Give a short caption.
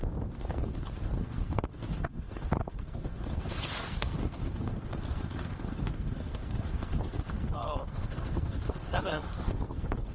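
A horse galloping on turf, its hoofbeats under heavy wind buffeting on the rider's camera microphone.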